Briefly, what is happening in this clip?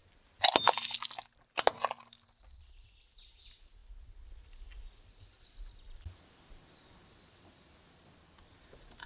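A car tyre rolls over and crushes objects one after another.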